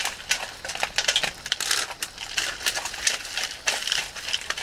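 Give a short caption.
Three dogs eating from food bowls: a dense, irregular crunching and clicking of chewing, with occasional clinks of bowls.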